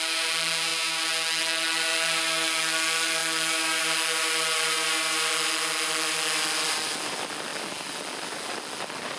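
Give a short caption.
Drone's motors and propellers whining steadily in flight.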